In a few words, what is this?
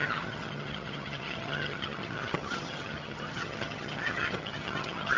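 animal calls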